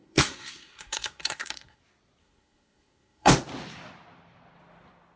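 Two sharp .22 rimfire rifle shots from a Brno Model 4 bolt-action, about three seconds apart, with a quick run of clicks between them; the second shot rings on under the range's roof before fading.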